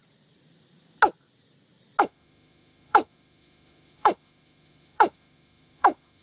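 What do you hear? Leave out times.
Recorded watercock calls.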